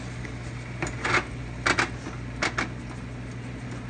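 Seasoning salt being shaken from a shaker into a pot of broth: about five short shakes between about one and three seconds in, over a low steady hum.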